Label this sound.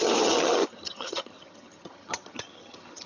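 noodle slurping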